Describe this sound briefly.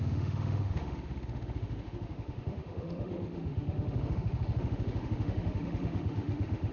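Royal Enfield Classic 350's single-cylinder engine thumping as the bike rides slowly.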